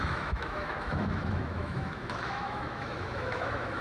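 Rink sound during an ice hockey game: a dull thud about half a second in and a sharp knock near the end, over faint voices.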